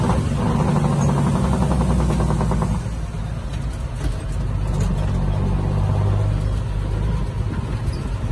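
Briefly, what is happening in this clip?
Dump truck's diesel engine running under load, heard from inside the cab, its note climbing and dropping again and again as the truck is driven through the gears.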